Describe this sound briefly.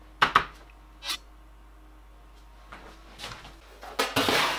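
Thin stainless steel sheet being worked on an anvil.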